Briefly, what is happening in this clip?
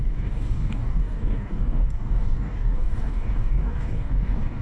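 Steady low rumble of road and engine noise inside the cabin of a Kia Seltos cruising on a highway.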